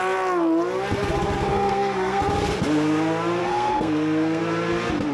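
Rally car engine at high revs, its pitch swooping and then climbing, changing at each gear shift, with a few sharp cracks.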